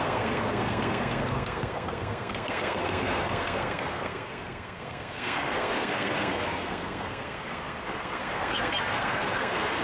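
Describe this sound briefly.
Sea waves washing on a shore.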